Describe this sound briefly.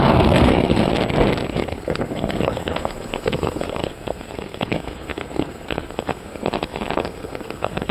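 Stream water heard through an underwater camera.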